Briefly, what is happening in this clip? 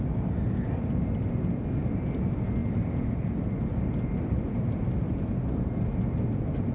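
Cabin noise inside a 700 series Shinkansen running on the line: a steady low rumble and rush of the wheels on the rails and the airflow along the car body, with a few faint ticks scattered through it.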